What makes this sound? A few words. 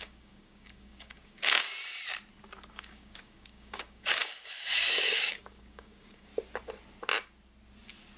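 power drill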